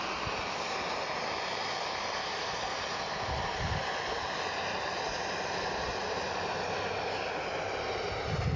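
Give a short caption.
Radio-controlled scale model helicopter running at flight power: steady rotor and engine noise with a thin high whine on top.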